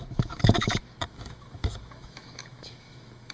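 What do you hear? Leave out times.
Irregular clicks and knocks of plastic Lego parts as a Lego pendulum clock's gears and counterweight are handled; no steady tick-tock.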